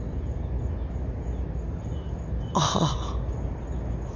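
Insect chirping outdoors at dusk, a thin high-pitched chirp repeating evenly about three times a second, over a low steady background noise.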